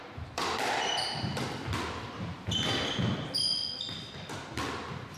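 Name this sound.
squash rally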